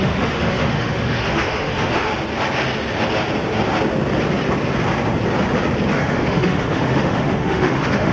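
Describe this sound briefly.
Freight box cars rolling past with steady wheel-on-rail noise.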